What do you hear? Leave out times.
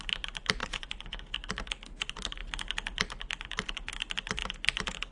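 Continuous fast typing on a clear polycarbonate Obliterated75 mechanical keyboard with an FR4 plate, lubed Alpaca linear switches with TX films and JTK Vostok-1 keycaps: a dense, steady stream of keystroke clacks.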